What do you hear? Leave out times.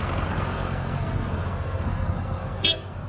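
A vintage tractor and classic cars drive past one after another, their engines running loud and steady.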